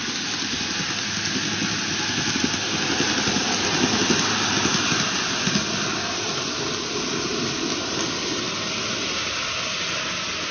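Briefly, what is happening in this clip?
N-gauge model trains, a JR 485 series 3000 and an E653 series 1100, running on TOMIX canted track: a steady rolling noise of metal wheels on the rails with fine crackling ticks through it.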